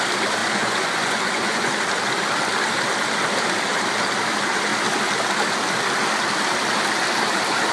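Shallow stream running over rocks: a steady, even rush of water.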